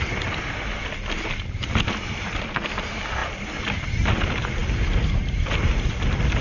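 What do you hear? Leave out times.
Mountain bike ridden fast down dirt singletrack: steady wind rush on the action-camera microphone with tyres rolling on dirt and the bike rattling, dropping out briefly a few times.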